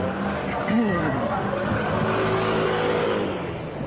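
Motor vehicle engine in city traffic, its pitch rising and then falling about a second in before holding steady.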